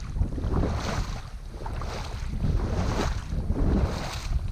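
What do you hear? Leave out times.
Boat moving through shallow marsh water.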